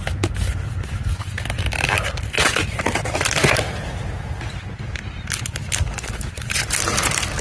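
Foil-laminated Pokémon booster pack wrapper crinkling in the hands and tearing open in short crackly rips, loudest around two and a half to three and a half seconds in and again near the end.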